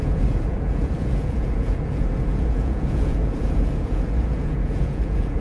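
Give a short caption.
Steady low rumble of a car driving along a paved road, heard from inside the cabin: engine and tyre noise.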